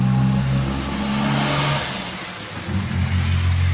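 A low, steady engine-like hum that shifts down to a lower pitch between two and three seconds in, with a faint hiss above it.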